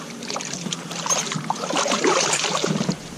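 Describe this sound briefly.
A striped bass being landed in a plastic kayak: splashing and a run of knocks and clicks as the fish is swung aboard and flaps against the hull.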